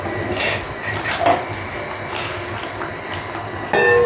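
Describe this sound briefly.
Clinks and knocks on a stainless steel cooking pot as chopped eggplant is tipped in from a metal bowl and stirred with a spatula.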